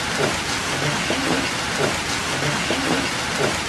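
Steady rain falling: an even hiss of rain with many separate drops splashing.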